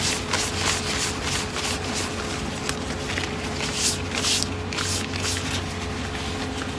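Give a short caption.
Ficus leaves rustling and brushing as they are wiped one by one with a cloth: short, irregular strokes over a faint steady hum.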